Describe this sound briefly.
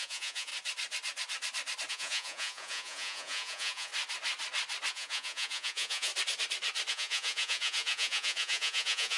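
Bristle brush scrubbing a wet, lathered suede Converse Chuck Taylor sneaker in rapid back-and-forth strokes.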